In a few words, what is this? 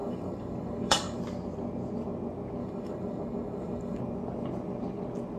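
fork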